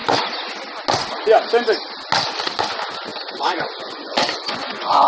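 A volleyball being struck by hands and forearms during a beach volleyball rally: six sharp slaps a second or so apart, with faint distant voices between them.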